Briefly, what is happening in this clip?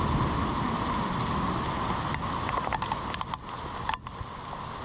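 Heavy rain falling steadily on pavement and trees.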